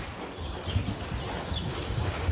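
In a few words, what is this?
horse hooves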